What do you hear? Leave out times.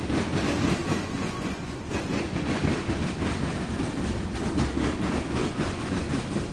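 Freight train of tank cars and covered hoppers rolling past at close range: a loud, steady rumble of steel wheels on rail, with repeated clacks as the wheels cross rail joints.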